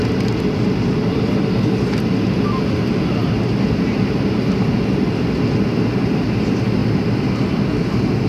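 Steady, deep cabin noise of a jet airliner on its landing approach: engines and rushing air heard from a passenger seat, unchanging throughout.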